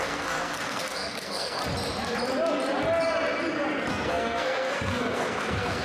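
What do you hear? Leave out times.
A basketball bouncing on a gym floor during play, with players and spectators talking and calling out. It echoes around a large gym.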